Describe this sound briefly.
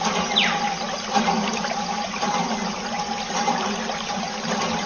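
Water running steadily out of a clear plastic tube and splashing into a small plastic toy bucket, with a steady hum underneath and a few short sliding chirps.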